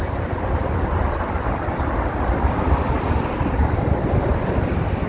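Wind buffeting the microphone: an uneven low rumble under a steady rushing hiss.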